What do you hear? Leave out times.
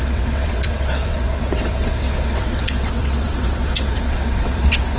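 Close-miked eating of jjamppong noodles.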